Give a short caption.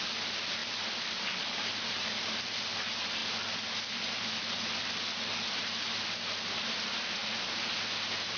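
Heavy rain falling steadily onto standing floodwater: a dense, even hiss.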